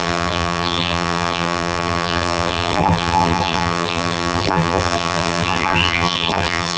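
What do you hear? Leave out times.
Small rusty steel vise parts clinking and knocking as they are dropped into a plastic tub of rust remover and against each other.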